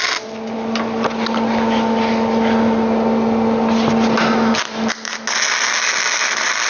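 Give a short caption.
Longevity Migweld 140 MIG welding arc crackling as two tack welds are laid on a steel lap joint.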